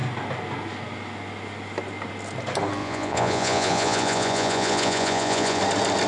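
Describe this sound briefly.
Domestic electric sewing machine stitching a zipper in with a zipper foot.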